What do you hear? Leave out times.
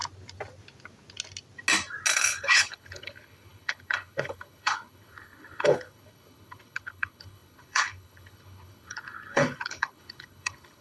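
Irregular clicks and taps of a plastic toy engine being handled and unscrewed with a small screwdriver, with a few louder knocks among them as parts and small screws are set down on the tabletop.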